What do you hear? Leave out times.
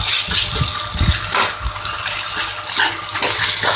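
Steel spatula stirring and scraping sliced onions and ginger-garlic paste frying in oil in a black kadai: a sizzle under many irregular clicks and scrapes of metal on the pan.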